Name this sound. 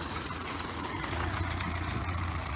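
tractor engine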